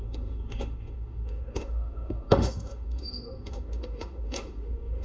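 Small repair tools clicking and tapping against the parts of a Huawei P40 Lite 5G being taken apart, with one louder knock about two and a half seconds in. A steady low hum runs underneath.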